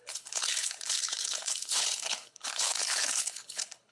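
Foil wrappers of hockey card packs crinkling as hands handle them, in two long stretches of rustling with a short break between them.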